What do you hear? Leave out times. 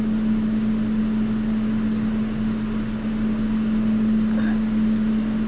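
Steady low mechanical hum at an even level, with a few faint short sounds scattered over it.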